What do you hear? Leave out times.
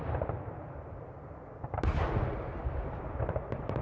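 Aerial firework shells bursting in rapid succession, dozens of sharp bangs and deep booms overlapping with their echoes.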